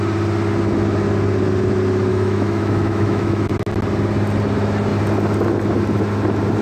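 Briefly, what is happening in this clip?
Fishing boat's engine running steadily, a loud, even drone.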